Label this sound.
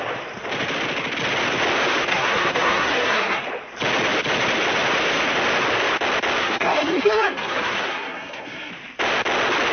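machine gun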